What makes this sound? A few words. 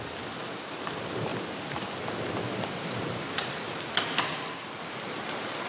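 rain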